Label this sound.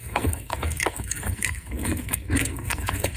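quail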